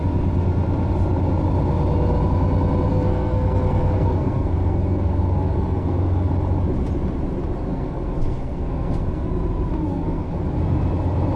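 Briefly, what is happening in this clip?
MAN Lion's City NÜ 273 city bus's diesel engine running under way, its pitch slowly rising and falling as the bus changes speed.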